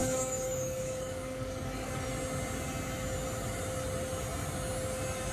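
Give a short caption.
Woodmaster three-head CNC mortising machine running, its spindles giving a steady whine as they cut mortises into curved wooden chair parts.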